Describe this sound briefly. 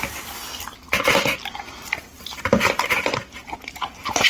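Chocolate Labrador eating kibble from a plastic slow feeder bowl: irregular bursts of clicking as food and muzzle knock against the plastic fins, with chewing and snuffling in between.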